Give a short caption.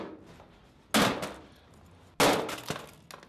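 A hammer smashing a Toshiba laptop lying on a carpeted floor.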